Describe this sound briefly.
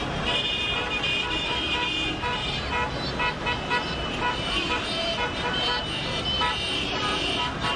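Street traffic with many car horns sounding steadily and overlapping, over the voices of a crowd.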